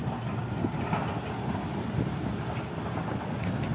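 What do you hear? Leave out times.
Steady low rumble of a tracked hydraulic excavator's diesel engine working at the water's edge, mixed with wind on the microphone and small waves washing in.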